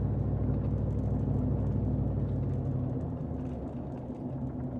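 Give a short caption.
A 2007 Chevrolet Silverado's engine pulling away and driving, heard from inside the cab. The engine note rises as it sets off.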